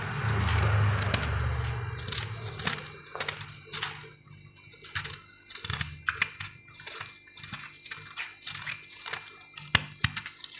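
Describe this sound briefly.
Freezer frost crunching: a long, dense run of crisp, crackly crunches.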